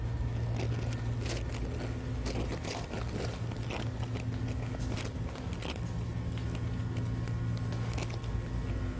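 Steady low electrical hum with scattered sharp clicks and crackles.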